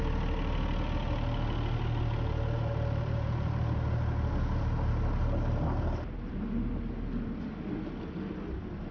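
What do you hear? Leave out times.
Massey Ferguson 399 tractor's six-cylinder diesel engine running loud and close as the tractor drives past.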